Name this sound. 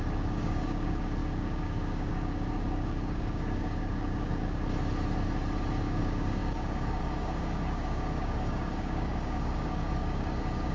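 car engine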